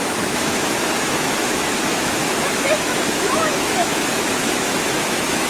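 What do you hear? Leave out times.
Steady rush of water spilling over a dam, a constant hiss with little low rumble.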